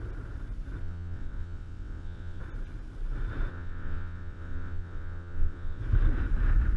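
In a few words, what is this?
wind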